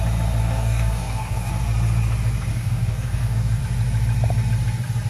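The 1956 Ford F100 custom pickup's engine idling steadily, heard close up in the open engine bay.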